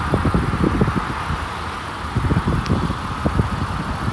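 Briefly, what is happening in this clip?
Wind rumbling and buffeting on a phone microphone outdoors, with irregular knocks from handling, gustier in the first two-thirds and calmer later.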